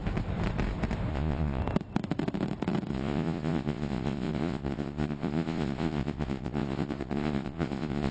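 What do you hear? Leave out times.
Mascletà.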